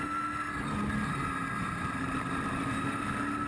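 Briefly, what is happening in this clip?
Race truck engine heard from inside the cab under racing load.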